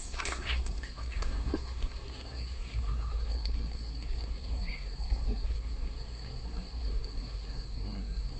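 Steady, high-pitched insect drone over a low rumble of wind or handling noise, with a few light clicks in the first two seconds.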